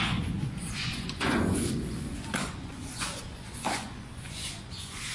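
Butcher's knife chopping and handling goat meat: four sharp knocks about a second apart, with rustling between them.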